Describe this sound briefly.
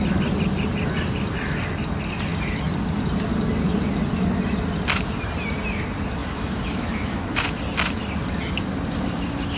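Outdoor bush ambience: steady high-pitched insect buzzing with small birds chirping on and off.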